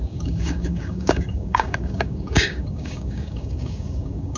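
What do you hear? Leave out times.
Lid of a Cera+ Pro portable espresso machine being pressed and turned onto its rubber seal, giving about four soft, scattered clicks.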